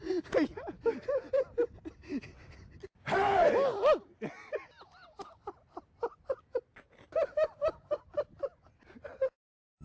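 A man's wordless vocal reactions to the taste of balut: a string of short groans, gasps and stifled laughs, with a louder outburst about two and a half to three and a half seconds in, cut off abruptly near the end.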